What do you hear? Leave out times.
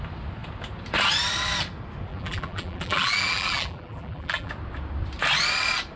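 Cordless electric screwdriver running in about ten short bursts, each whine rising as the motor spins up and falling as it stops, as it backs out chassis screws from an RC truck's front end. A steady low hum runs underneath.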